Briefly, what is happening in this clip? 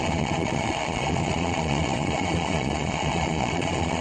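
Steady machinery drone with a fan-like hiss, even and unbroken, with no distinct events.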